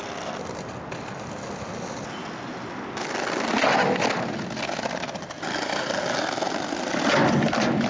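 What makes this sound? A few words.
skateboard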